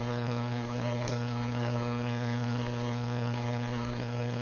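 Steady low electrical mains hum with an even background hiss, and one faint tick about a second in.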